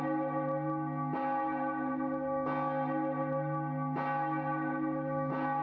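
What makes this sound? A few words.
church bell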